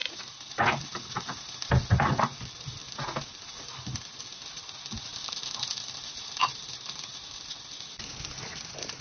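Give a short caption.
Salad being made by hand at a kitchen counter: arugula going into a ceramic bowl, with scattered clicks, rustles and knocks of handling containers and utensils. A steady high hiss runs underneath.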